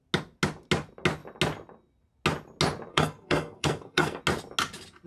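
A hammer tapping the end of a screwdriver used as a punch, driving a spring clip out of the pin on a radiator fan's hub to free the fan blade from its motor. Two runs of quick, sharp strikes: five, a short pause, then eight more at about three a second.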